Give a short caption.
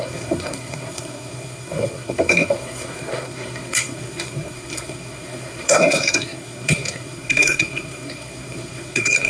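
Metal fork clinking and scraping against a plate while cutting into and picking up a piece of steak.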